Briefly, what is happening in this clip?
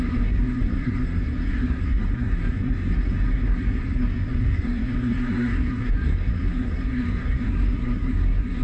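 A radio-controlled model airplane's motor and propeller drone at a constant steady pitch in cruise, heard from its onboard camera with heavy wind rush over the microphone.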